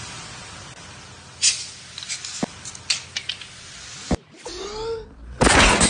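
Corrugated sheet-metal gate kicked, giving a quick run of loud bangs and rattles near the end. Before that there are only a few faint clicks and a sharp tap.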